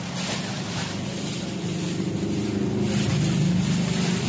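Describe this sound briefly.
Plastic packaging rustling and crinkling as a black plastic mailer bag and plastic-wrapped barber tool packs are handled.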